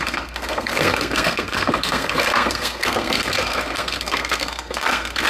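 Clear plastic toy packaging crinkling in quick, crisp crackles as hands work small accessory pieces out of it, with louder bursts about halfway through and near the end.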